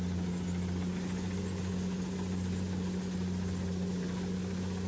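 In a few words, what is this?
engine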